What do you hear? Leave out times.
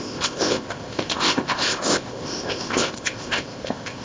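Close-up eating sounds: a person chewing and smacking her lips on braised pork belly and rice, with a steady run of irregular wet clicks and smacks.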